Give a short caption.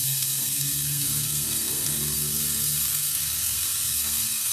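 Diced zucchini tipped into a hot nonstick pan of frying onion, garlic and carrot, over a steady sizzle of oil.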